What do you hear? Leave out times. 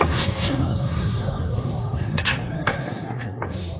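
Metal chair fittings clinking and clicking as a gaming chair's steel seat brackets and mechanism are handled during assembly: about half a dozen sharp clicks spread through, over a steady low hum.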